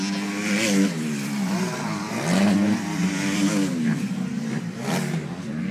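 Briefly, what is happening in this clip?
Motocross motorcycle engines racing on the track, their pitch repeatedly climbing, holding and dropping away as the riders open and close the throttle.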